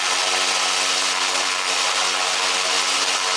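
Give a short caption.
Turboprop engine of a converted Cessna 195 running at low power on the ground: a steady high turbine whine and hiss over the propeller's hum.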